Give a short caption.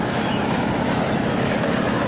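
Steady city street noise, mostly traffic driving past, with an even low hum under it.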